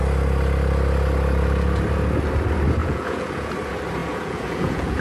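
A small Honda motor scooter engine running just after being started: a steady low hum that drops away about three seconds in, leaving a rough rushing noise.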